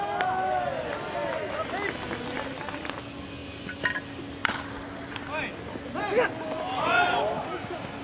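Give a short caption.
Ballplayers' shouted calls and chatter across the field: short rising and falling yells.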